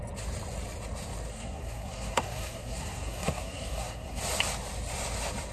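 Steady low rumble inside a car, with a couple of light clicks from handling a takeout container and a plastic bag rustling near the end.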